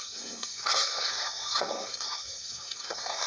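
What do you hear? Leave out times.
Fish pieces deep-frying in hot oil in a wide steel pan over a campfire, a steady high sizzle.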